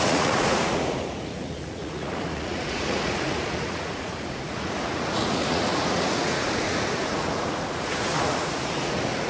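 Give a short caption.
Sea waves breaking on a beach.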